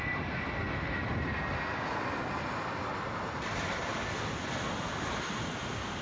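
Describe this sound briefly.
Jet airliner taking off.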